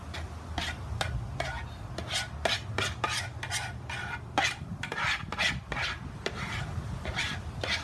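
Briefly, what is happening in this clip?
Slime being stirred in a plastic bowl, a glue mixture thickening with borax activator.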